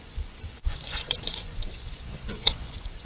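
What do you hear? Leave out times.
Scattered small clicks and crinkles of a plastic bottle being handled in gloved hands.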